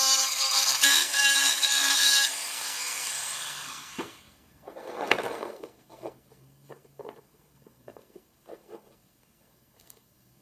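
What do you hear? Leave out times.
Handheld rotary tool with a small burr.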